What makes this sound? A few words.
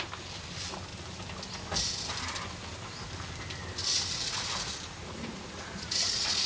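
blender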